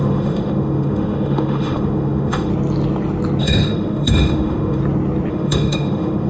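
Metal fork clinking and scraping against a ceramic bowl as noodles are twirled and lifted: a few scattered, ringing clinks, the loudest about three and a half and four seconds in and another near six and a half, over a steady low hum.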